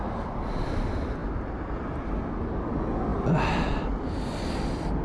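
Steady rumble and hiss of road traffic passing on a nearby highway, with a brief louder swell about three seconds in.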